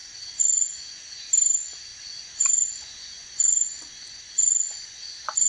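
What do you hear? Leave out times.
Night insect chorus: a steady high trill of crickets.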